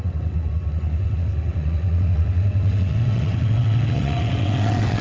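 Class 68 diesel locomotive passing at close range, its engine a low, steady drone that grows louder, with a brief higher whine about four and a half seconds in.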